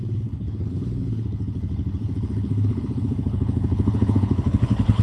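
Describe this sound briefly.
2021 Royal Enfield Himalayan's single-cylinder engine running as the bike is ridden around the yard.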